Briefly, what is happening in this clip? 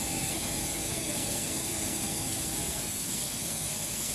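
Sugarcane straw extrusion line running: a steady machine hum with hiss.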